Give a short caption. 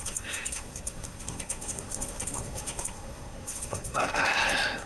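Typing on a computer keyboard: quick, irregular light key clicks.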